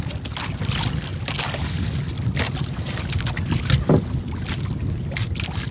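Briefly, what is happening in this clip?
Steady wind rumbling on the microphone aboard a small outrigger fishing boat at sea. Scattered light knocks and clicks come from the hull and the handline being worked.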